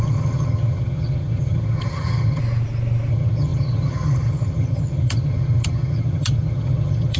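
Peugeot 406 engine idling, a steady low hum heard from inside the cabin. From about five seconds in come five sharp clicks of small toggle switches being flicked on a gauge panel built into the sun visor.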